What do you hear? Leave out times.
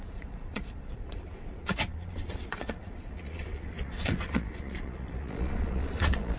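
Metal spanner on a bolt of the car's plastic front undertray: a handful of sharp, irregular metallic clicks and clinks.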